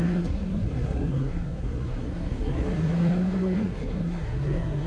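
Mini JCW GP2's turbocharged 1.6-litre four-cylinder engine pulling away and accelerating through the gears, heard from inside the cabin. The revs climb and fall back twice as it is shifted up.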